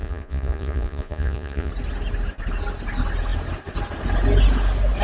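Wind buffeting the microphone in gusts, a low rumble that swells about four seconds in, with road traffic going by underneath.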